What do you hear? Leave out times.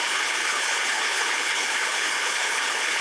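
Steady rushing of whitewater pouring over a river weir and through the rapids below it.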